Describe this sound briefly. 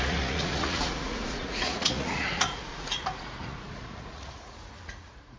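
Stihl chainsaw idling with a steady low hum, under scattered metallic clicks and clinks of climbing gear.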